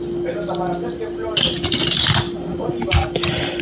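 Handling noise close to the microphone: a few light clicks and a brief rustling scrape about halfway through, as a small die-cast toy car and the phone holding the camera are handled.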